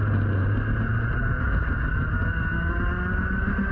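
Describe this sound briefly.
Rotax Max 125cc two-stroke kart engine at racing revs, heard onboard, around 10,400 rpm.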